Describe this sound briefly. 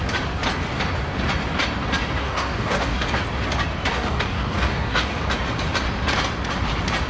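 Freight train cars rolling past at speed, their wheels clicking steadily over the joints of jointed rail: a continuous clickety-clack over a steady rumble.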